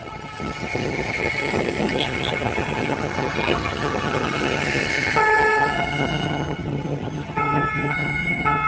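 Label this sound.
siren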